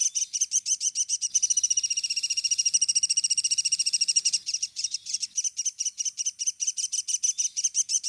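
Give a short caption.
Sunda pygmy woodpecker (pelatuk sampit) calling: a loud, rapid trill of high, sharp notes repeated in long phrases with brief dips in between. The recording is cut off below the bird's pitch, so only the high notes sound.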